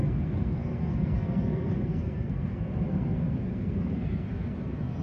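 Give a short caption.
Airbus A320's CFM56 jet engines heard from the ground as the airliner climbs away overhead: a steady low rumble that eases slightly. Small birds chirp in short runs of quick rising notes several times.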